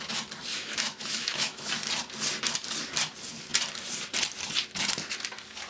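Scissors cutting across a sheet of water-soluble fusible embroidery stabilizer, with a rapid, irregular run of crisp snips and the papery sheet crinkling as it is cut and handled.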